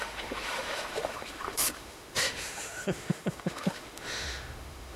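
Shallow river water trickling and splashing around a large red-tailed catfish held up at the water's edge, with a sharp knock about two and a half seconds in and a quick run of about five short clicks just after.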